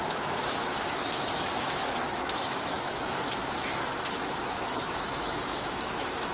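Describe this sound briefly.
Rain falling on a garden pond: a steady patter with scattered drop clicks.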